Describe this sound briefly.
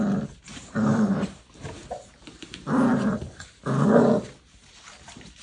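Boerboel puppies at play: a run of short, high yips and whimpers.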